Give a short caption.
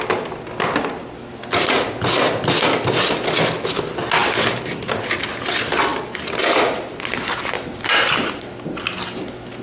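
Hands handling a TSC TTP-247 desktop barcode label printer.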